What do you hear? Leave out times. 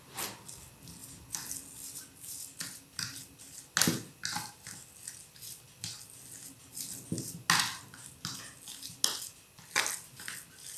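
A spoon mashing and stirring soft curd cheese in a plastic container, with irregular scrapes and taps of the spoon against the plastic.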